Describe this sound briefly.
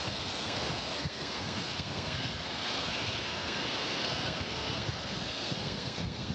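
Twin-engine widebody jet airliner taking off at full thrust.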